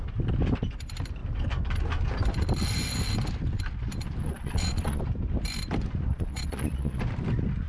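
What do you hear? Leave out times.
A sailboat's sheet winch and blocks ratcheting in repeated short bursts as a sheet is hauled in during a tack, over a low rumble of wind on the microphone.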